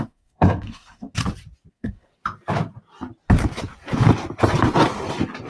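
Cardboard Amazon mailer being handled on a desk: a few light knocks and thunks, then, about halfway through, a longer stretch of cardboard rustling and tearing as the mailer is opened.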